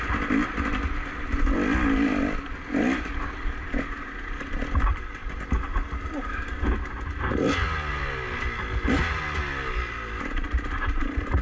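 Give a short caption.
Enduro motorcycle engine ridden on and off the throttle, the revs rising and falling constantly, with clatter and knocks as the bike goes over bumps.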